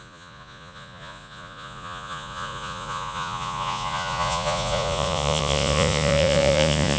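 Miniature steam locomotive hauling a passenger train, approaching and passing close by, growing steadily louder, with a fast clatter of wheels over the track building from about halfway.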